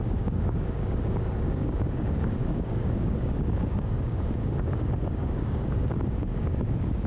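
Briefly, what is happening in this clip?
Steady, heavy wind buffeting on the microphone from riding a motor scooter at speed, with the scooter's engine running underneath.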